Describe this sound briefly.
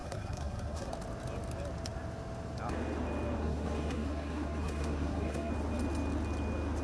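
Outdoor harbour ambience: a steady low rumble with people talking.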